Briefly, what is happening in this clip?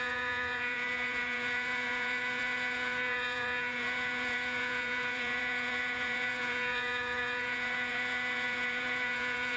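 Race boat's engine running at high speed, close up.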